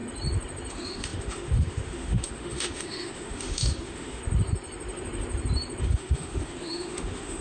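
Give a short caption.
Hands handling and opening a small cardboard RAM retail box: soft bumps and rustles.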